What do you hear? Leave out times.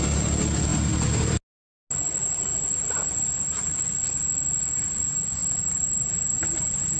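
Steady high-pitched insect drone over a low rumble, with a few faint clicks from the ground.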